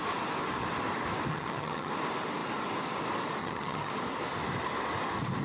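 Sea water washing over black lava rocks at the shoreline: a steady rushing hiss of surf, with low rumbling growing near the end.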